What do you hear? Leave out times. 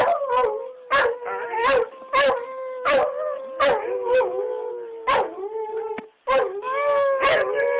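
A husky making his own strange, warbling attempt at a howl.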